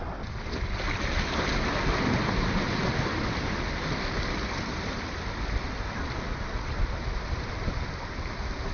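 Wind buffeting the microphone over the wash of small bay waves against a rock wall, a steady rushing noise that swells a little about half a second in.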